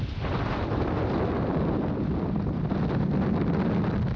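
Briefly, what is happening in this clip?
Strong sea wind buffeting the microphone in a continuous loud, low rumble, with surf washing onto the beach.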